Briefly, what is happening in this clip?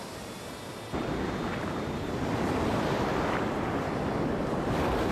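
Ocean surf breaking and white water washing over the sand, with wind on the microphone.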